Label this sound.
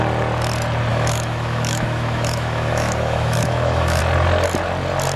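aircraft engine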